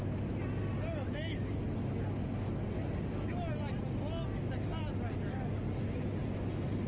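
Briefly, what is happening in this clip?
Steady, loud drone of a propeller jump plane's engine heard inside the cabin in flight, with no change in pitch or level.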